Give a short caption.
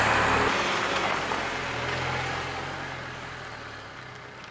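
Dacia Duster 4x4 driving over rough ground.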